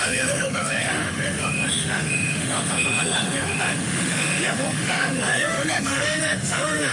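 Several people talking over one another in a heated street argument, with a large vehicle's engine running underneath. A short high beep sounds several times, irregularly, through the middle.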